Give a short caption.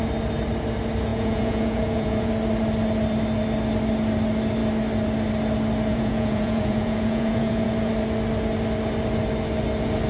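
Scania K310UA articulated bus under way, heard from inside the passenger saloon: a steady diesel engine and drivetrain hum over a low road rumble.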